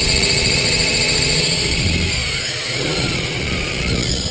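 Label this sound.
quadcopter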